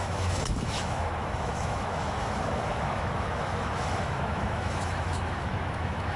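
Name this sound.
golf club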